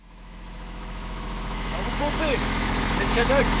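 A sailboat's inboard engine running steadily under way, fading in over the first two seconds, with faint voices over it near the end.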